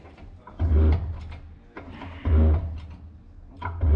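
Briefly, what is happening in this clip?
Hydraulic engine hoist being worked under a hanging V8 engine.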